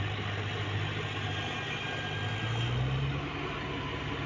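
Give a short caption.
Diesel farm tractor engines working hard as they pull heavily loaded sugarcane trailers through mud.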